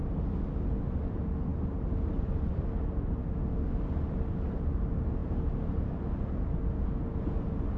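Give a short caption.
Passenger ferry's engine running steadily: a low drone with a constant hum.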